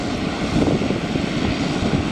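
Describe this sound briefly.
Pilatus PC-12's single turboprop engine and propeller running as the aircraft taxis.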